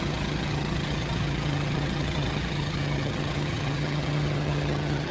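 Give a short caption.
Honda HSS928 two-stage tracked snowblower's 270 cc single-cylinder engine running steadily under load while its auger and impeller churn and throw heavy wet snow, slush and ice without clogging.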